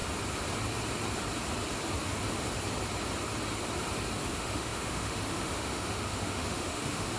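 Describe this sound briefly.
Steady rush of whitewater from a large river's standing wave and rapids running at high flow, loud and unbroken.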